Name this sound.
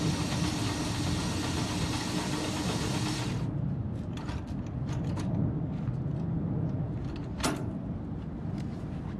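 power tool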